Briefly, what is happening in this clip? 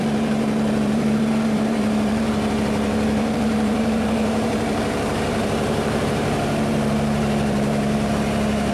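Sand barge's diesel engine running steadily at a constant hum while the barge moves through a sluice gate, with fast water rushing and churning around the hull.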